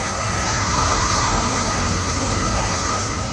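Outdoor ambience: a steady low rumble with a faint thin, slightly wavering tone above it, fading out near the end.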